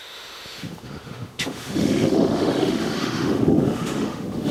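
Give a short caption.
A wooden swing-boat rocking back and forth.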